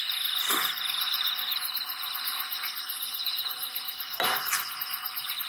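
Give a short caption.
Grass insects chirping in a steady, pulsing high trill.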